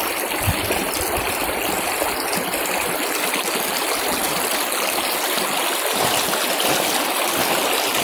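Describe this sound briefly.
Shallow stream trickling steadily over gravel and stones.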